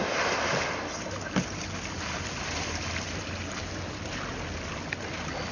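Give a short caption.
Aquaskipper hydrofoil water bike skimming and bobbing across flat water: a steady rush of water and wind noise.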